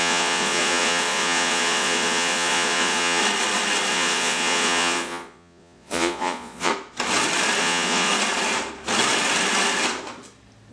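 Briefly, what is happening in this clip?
Electric food processor chopping cabbage.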